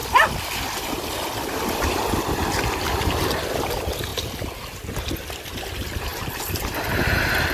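Shallow sea water sloshing and splashing as dogs wade and swim through it, over a steady low rumble. A dog gives one short yelp just after the start.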